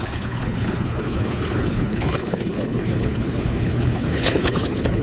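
Steady rushing of water below the dam with a constant low hum, and a few short clicks about two seconds in and again past the four-second mark while the landed striped bass is handled on the rocks.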